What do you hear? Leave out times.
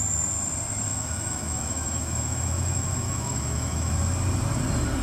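CNC lathe's cutoff tool parting through the spinning metal bar.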